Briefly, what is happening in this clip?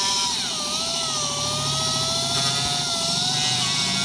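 Electric grinder running, grinding down a plastic weld on a motorcycle's welded plastic side cover.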